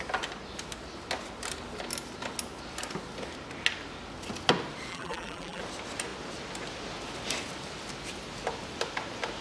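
Irregular light clicks and knocks of plastic engine parts and clips being handled by gloved hands at the engine's upper timing-belt cover, with two sharper knocks about three and a half and four and a half seconds in.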